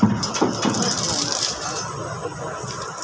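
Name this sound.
elephant chains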